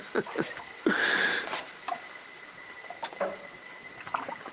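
A man laughing, about five quick ha's, followed by a short breathy rush of air; after that it is quiet apart from a few faint clicks.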